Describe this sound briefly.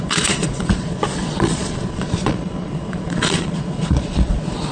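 Hands handling and unsealing a cardboard trading-card hobby box, with scattered sharp clicks and taps of the box and its wrapping.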